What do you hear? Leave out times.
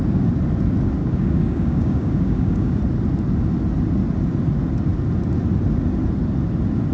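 Cabin noise in a Boeing 737-700 taxiing, heard from a window seat aft of the wing: a steady low rumble from the CFM56-7B engines at taxi power, with no spool-up.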